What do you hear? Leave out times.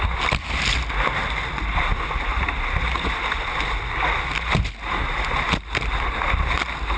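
Water rushing along the hull of an A Class catamaran sailing upwind in about 15 knots, heard from a camera mounted low on the hull, with frequent sharp slaps of waves against the hull.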